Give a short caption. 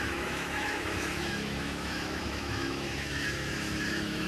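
A motor running steadily at an even pitch.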